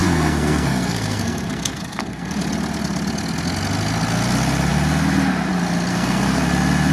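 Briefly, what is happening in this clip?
UAZ-469 soft-top's engine working under load on a steep side slope, its revs rising and falling again and again as the driver feathers the throttle.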